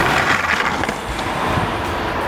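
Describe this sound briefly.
Skateboard rolling on a concrete footpath.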